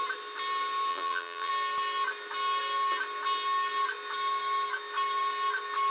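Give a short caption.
Desktop CNC lathe running a turning program: a steady two-note whine from its motors, with tones sliding up and down as the axes move, over the rasp of the tool cutting the spinning workpiece. Light ticks come at regular short intervals.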